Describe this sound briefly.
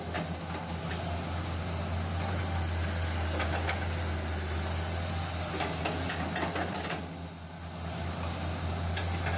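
Caterpillar 320C long-reach excavator's diesel engine running steadily with a deep hum as the machine works its bucket to level soil.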